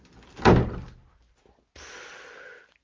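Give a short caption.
Wooden door in an abandoned house being pushed open.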